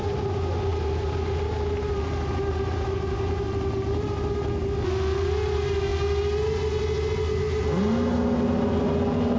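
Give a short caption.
Motor and engine sound at a drag strip.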